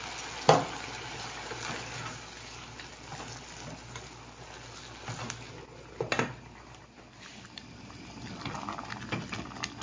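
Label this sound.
simmering pan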